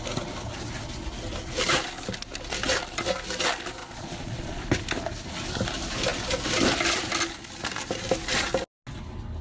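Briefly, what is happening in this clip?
Loose coins clattering in a coin-counting kiosk, a dense run of clinks and rattles.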